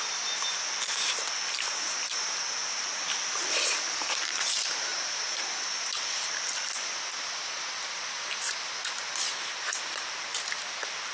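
Scattered light clicks and taps over a steady high-pitched hiss that weakens about halfway through.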